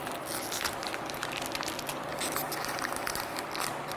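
Light handling noise: scattered small clicks and crinkling as a braided steel hose and its fittings are handled.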